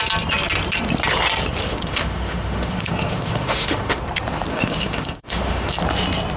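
Eating sounds: chewing, with scattered small clicks and clinks, over a faint steady hum. The sound cuts out for an instant twice.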